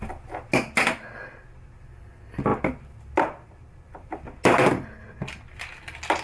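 Irregular sharp knocks and clatters of small hard objects on furniture, a few loud ones among lighter taps: a mobile phone being set down and pushed about on a hard tabletop.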